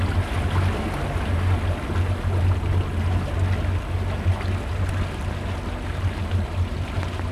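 Motorboat engine running at low speed as the boat pulls away across calm water: a steady low rumble that fades slightly.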